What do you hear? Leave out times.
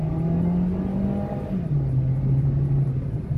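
Honda City's 1.3-litre four-cylinder engine heard from inside the cabin, pulling under hard acceleration: its note rises steadily.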